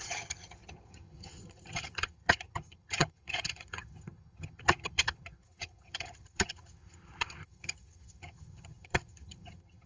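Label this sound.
ratchet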